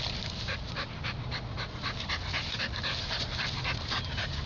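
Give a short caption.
A dog nosing a brick across bare dirt: a rapid run of small scrapes and knocks, with the dog's own breathing and dog noises.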